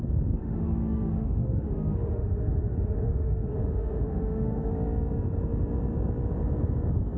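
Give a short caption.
Kawasaki Ninja 250R's parallel-twin engine running under way, its pitch falling and rising with the throttle through the bends, over a heavy low rush of wind on the microphone.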